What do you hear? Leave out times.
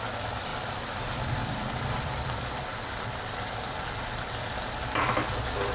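Curry gravy sizzling and bubbling steadily in a metal kadai as kofta balls are added.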